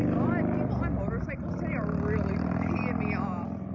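Street traffic: a motor vehicle's engine running close by as a steady low hum, with voices over it.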